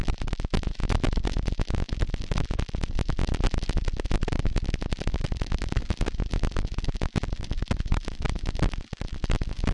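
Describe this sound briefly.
Harsh noise wall: a loud, unbroken wall of distorted static, heaviest in the low end and flickering with many brief cut-outs.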